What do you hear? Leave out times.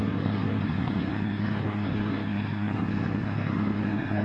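A steady low mechanical hum at an even level, with no change through the pause.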